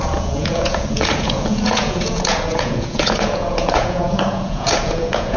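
Tower of Tracks plastic ball-track cat toy knocked about by kittens: an irregular run of sharp plastic clicks and knocks, the loudest about two and four and a half seconds in.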